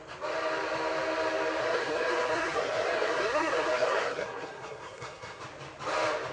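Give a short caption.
Approaching steam locomotive.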